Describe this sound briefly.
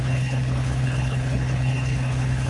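John Deere 35D compact excavator's diesel engine running steadily under load, with its alarm beeping at a regular pace.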